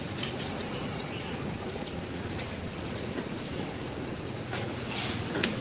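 A small bird chirping faintly in the background: four short, high calls that dip and rise in pitch, about a second and a half apart, with a couple of faint ticks.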